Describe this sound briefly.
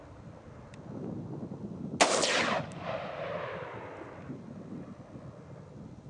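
Bushmaster XM15 AR-15 rifle firing single shots.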